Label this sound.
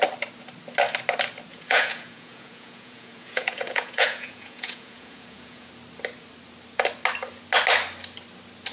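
handling noise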